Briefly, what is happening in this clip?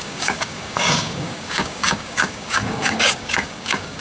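Kitchen knife chopping tomatoes and peppers on a wooden chopping board.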